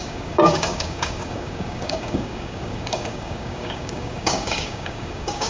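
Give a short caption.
Scattered light metallic clicks and clinks of tools and parts being handled on an engine.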